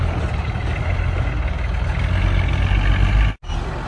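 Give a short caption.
Hyundai dump truck's diesel engine running with a heavy low rumble.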